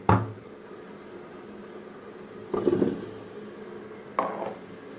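Metal cooking pot and its lid clanking: three sharp knocks, each ringing briefly, the middle one a short clatter.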